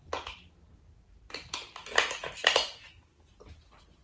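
Plastic clicks and rustles of a small vlogging rig being handled and its parts fitted together: a couple of clicks about half a second in, then a quick run of clicks and rattles in the middle.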